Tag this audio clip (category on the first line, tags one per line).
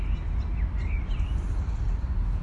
Sound effects > Animals
field-recording
birds
nature